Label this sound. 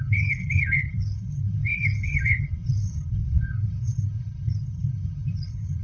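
train horn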